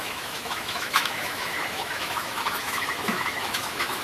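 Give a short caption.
Water trickling and splashing steadily, as from a terracotta pot garden fountain, with scattered faint clicks.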